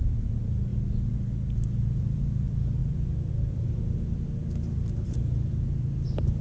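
Steady low hum of a running motor, with a few faint clicks about five and six seconds in.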